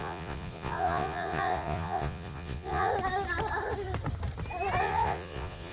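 A high voice vocalizing in drawn-out, wavering tones in three short phrases, the last rising into squeals, over quick running footsteps on a wooden boardwalk.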